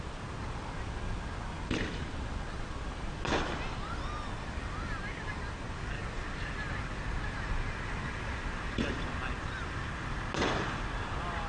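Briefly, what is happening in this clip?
Two consumer artillery shells, colour-changing chameleon shells, are fired one after the other.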